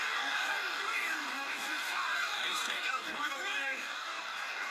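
Men's voices talking over the steady noise of an arena crowd at a televised boxing match.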